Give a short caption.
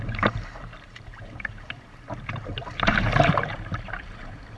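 Seawater splashing and sloshing against a surf ski's hull as it is paddled through chop, with paddle blades dipping and throwing spray.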